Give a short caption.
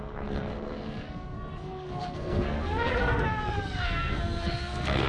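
OMPHOBBY M7 radio-controlled helicopter in flight.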